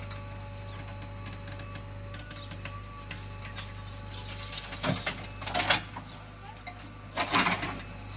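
JCB 3DX backhoe loader's diesel engine running steadily while the backhoe works the trench, with short bursts of clatter and thuds from the bucket and falling soil a little past the middle and again later on.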